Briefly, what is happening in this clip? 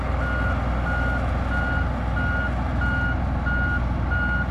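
A heavy earthmoving machine's reversing alarm beeping steadily and evenly over the low rumble of its diesel engine.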